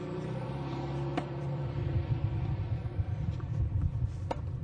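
Low rumble of a motor vehicle's engine, building steadily louder, with two sharp knocks about three seconds apart; it cuts off abruptly at the end.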